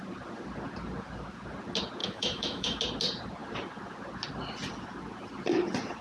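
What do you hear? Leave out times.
Light kitchen handling taps and clicks as pea protein powder is added to a plastic blender jar.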